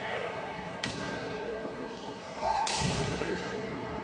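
Kendo fighters giving long, drawn-out kiai shouts, with sharp cracks of bamboo shinai striking about a second in and again, loudest, about three seconds in.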